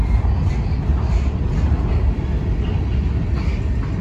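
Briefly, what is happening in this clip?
Freight cars (covered hoppers and tank cars) rolling past: a steady rumble of steel wheels on rail, with a few faint clicks.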